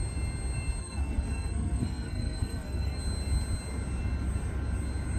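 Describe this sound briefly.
Union Pacific manifest freight train's covered hopper cars rolling past: a steady low rumble of steel wheels on rail, with faint steady high-pitched tones over it.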